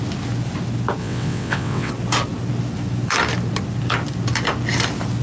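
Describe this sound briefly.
Scattered light clicks and taps, about a dozen of them, irregularly spaced.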